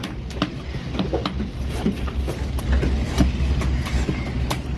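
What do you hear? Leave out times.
A large knife scraping scales off a fish and cutting it on a wooden chopping block, a run of rapid scrapes and short knocks, over a steady low rumble.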